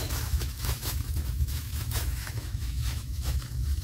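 Plastic packing wrap rustling and crinkling as a wrapped item is handled and unwrapped, a steady run of small crackles.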